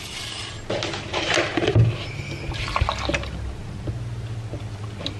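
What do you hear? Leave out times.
Rolled oat flakes poured into a drinking glass with a long rustling pour, among clinks of glass and a ceramic bowl on a countertop. Several sharp knocks come later.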